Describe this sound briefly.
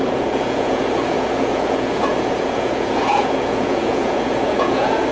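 Steady rushing hum of a commercial kitchen exhaust hood fan.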